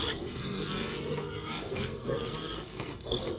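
Domestic pigs making a continuous, noisy din that starts abruptly.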